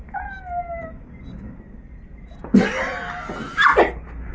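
Women laughing: a high squealing note that falls away, a short lull, then a burst of breathy laughter with a shrill shriek near the end.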